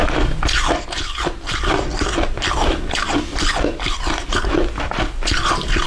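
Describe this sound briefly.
Loud biting and chewing of a chunk of white snow ice, a dense unbroken run of crisp crunches.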